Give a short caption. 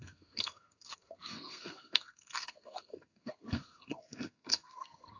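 A man chewing Cheetos close to a microphone: irregular crunching and crackling mouth clicks.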